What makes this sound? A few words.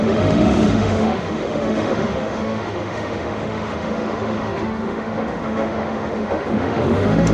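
tractor engine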